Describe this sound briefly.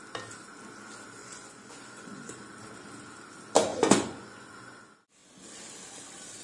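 Cooking in pots: a spoon clinks on the pot, faint sizzling, and a wooden spoon stirs and scrapes diced vegetables and meat in a pot in a quick run of strokes.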